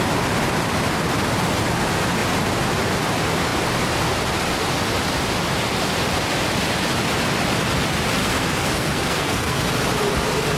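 Steady, even rushing noise with no distinct events and no rhythm.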